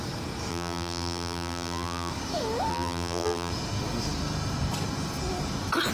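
Young puppies with a short wavering whine about two to three seconds in, over steady background noise. A single short sharp snap, the loudest sound, comes near the end.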